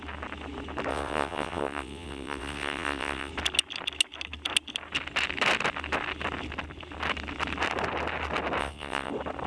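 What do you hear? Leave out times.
Bicycle-mounted camera on the move.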